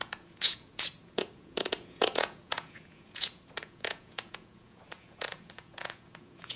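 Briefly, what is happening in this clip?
Irregular crinkling and clicking, a couple of dozen sharp crackles of something being handled close to the microphone.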